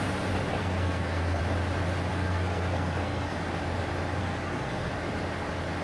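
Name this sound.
diesel train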